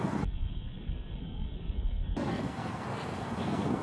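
Wind rumbling on an outdoor camera microphone, with faint distant voices from the field. For about two seconds in the middle the sound turns duller and more booming.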